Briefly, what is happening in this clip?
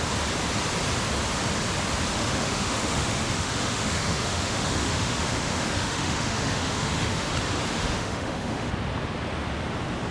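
Steady, loud rush of a small waterfall on a mountain stream pouring into a natural pool.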